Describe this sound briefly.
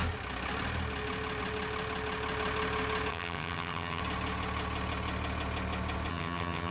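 12-valve Cummins 5.9-litre inline-six diesel in a 1994 Dodge Ram 3500.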